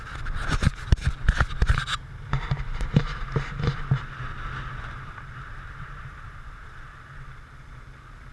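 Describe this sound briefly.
Motorbike riding on a rough dirt road: a steady low engine and wind rumble.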